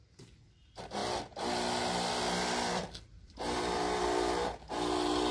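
Backpack sprayer spraying through its wand in three bursts of one to two seconds each, separated by short breaks: a steady pump hum under the hiss of the spray leaving the nozzle.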